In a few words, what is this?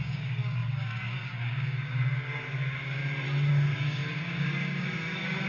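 race car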